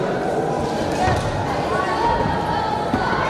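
Indistinct voices echoing in a large sports hall, with a sharp thud about three seconds in.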